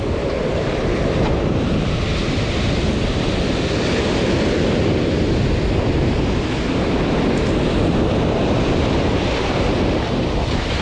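Ocean surf breaking and washing up the beach, a continuous loud rush, with wind buffeting the microphone.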